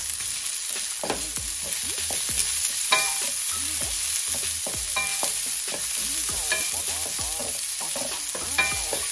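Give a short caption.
Sliced onion sizzling in oil in a nonstick frying pan as a wooden spatula stirs and scrapes it around, with a few sharper knocks of the spatula against the pan.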